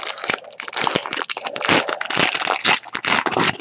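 A foil football trading-card pack wrapper being torn open and crinkled by hand, a dense run of sharp crackles.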